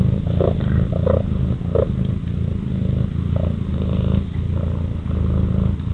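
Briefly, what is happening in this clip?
A mother cat purring in a low, steady rumble while her newborn kittens nurse at her belly.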